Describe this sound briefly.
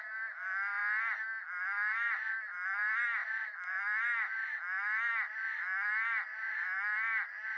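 A chorus of many tree frogs calling over one another, in repeated short notes that rise and fall in pitch.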